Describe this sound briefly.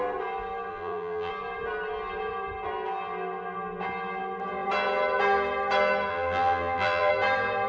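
Church bells ringing, in several edited clips.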